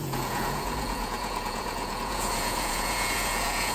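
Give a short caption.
Belt sander running with the head of a steel bolt pressed against the moving abrasive belt, a steady grinding rasp of metal on the belt, with a few brief breaks as the part shifts.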